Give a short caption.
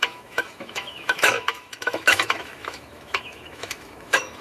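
Hydraulic floor jack being pumped by its long steel handle to lift the front of an SUV.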